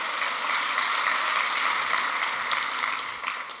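Audience applauding, many hands clapping together; the clapping dies away near the end.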